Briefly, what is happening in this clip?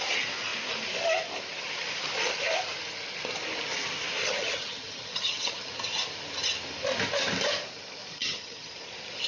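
A spoon stirring chicken pieces and small onions as they sizzle in an aluminium pot, with repeated scraping and knocking against the pot's sides.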